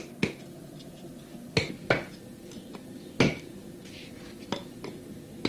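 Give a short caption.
Mallet tapping a woodcarving chisel into wood.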